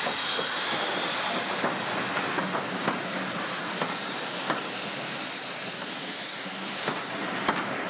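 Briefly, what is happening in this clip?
LNWR 'Coal Tank' 0-6-2T steam locomotive 58926 letting off a loud, steady hiss of steam.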